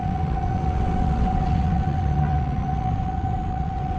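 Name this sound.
crossing alarm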